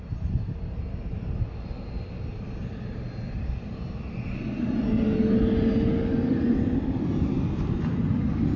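Cessna Citation M2 business jet's twin turbofans running at taxi power as the jet turns on the runway: a steady rumble with a faint high whine, growing louder about halfway through as the tail and exhausts swing toward the listener.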